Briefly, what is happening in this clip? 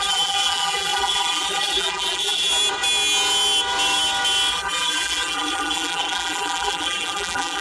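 Many car horns sounding at once from a column of slow-moving cars, a continuous, loud, overlapping din of held tones over the noise of the traffic.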